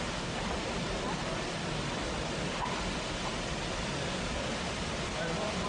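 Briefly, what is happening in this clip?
Steady rushing of a waterfall pouring down a rock face into a pool.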